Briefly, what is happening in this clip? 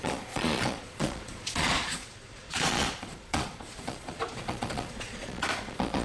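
Plastic retaining clips snapping loose one after another as the trunk-lid trim liner of a Tesla Model 3 is pulled off by hand, about ten sharp snaps at irregular intervals with rustling of the panel between them. The clips are releasing, not breaking.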